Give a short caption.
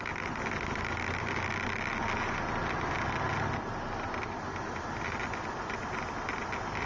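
Truck's diesel engine heard from inside the cab, idling steadily.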